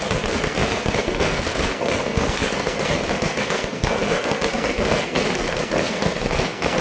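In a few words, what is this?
firecracker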